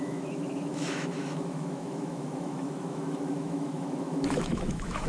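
A steady motor drone with several held low pitches, and a brief hiss about a second in. Near the end it gives way to water sloshing and splashing around a small boat.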